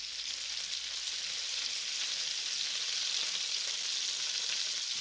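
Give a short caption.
Melted butter sizzling in a nonstick frying pan.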